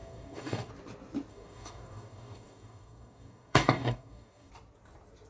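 A frying pan and its stainless steel lid clinking as a tortilla is turned out onto the lid: a few light clinks, then one louder metallic clank about four seconds in.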